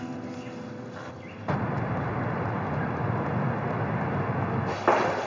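A lingering piano chord fades out, then a steady rush of vehicle traffic noise cuts in abruptly about one and a half seconds in, with a few sharp knocks near the end.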